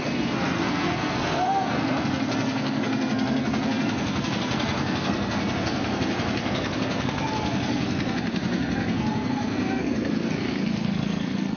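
A small engine runs steadily with an even, unbroken drone, and faint voices can be heard over it.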